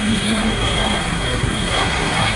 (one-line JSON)
{"title": "Huaxi St., 萬華區, Taipei City - Traditional temple festivals", "date": "2012-12-04 16:20:00", "latitude": "25.04", "longitude": "121.50", "altitude": "13", "timezone": "Asia/Taipei"}